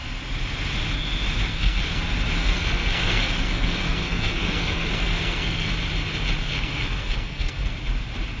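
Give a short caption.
Motorcycle riding in traffic.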